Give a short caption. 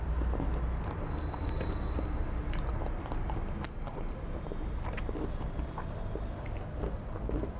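Close-miked eating sounds: a woman chewing mouthfuls of shrimp pulao eaten by hand, with many small wet clicks and mouth sounds.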